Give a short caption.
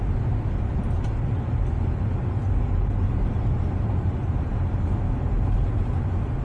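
Steady low road and engine rumble of a moving SUV, heard from inside the cabin.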